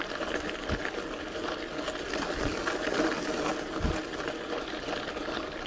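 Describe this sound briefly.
Mountain bike rolling over brick pavers with a heavy low rumble.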